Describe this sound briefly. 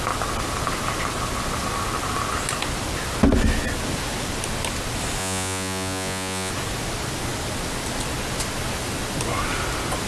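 Ghost-box software (Afterlight Box) playing a steady hiss of static, broken by short clipped fragments.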